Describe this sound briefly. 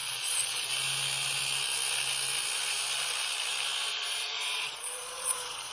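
Angle grinder with a cut-off wheel cutting through a metal pipe clamped in a bench vise, running steadily with its whine slowly sinking in pitch as it bears down.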